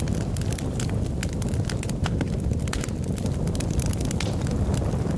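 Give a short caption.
Continuous crackling: irregular sharp clicks and pops over a steady low rumble.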